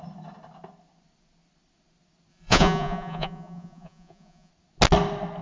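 Two 12-bore shotgun shots about two and a half seconds apart, each a sharp, very loud crack with a short echoing tail, typical of both barrels of a side-by-side fired at a pair of clays.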